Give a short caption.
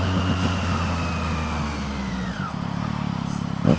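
Triumph Street Triple R's inline-triple engine with a Scorpion Serket taper exhaust, heard from the rider's seat.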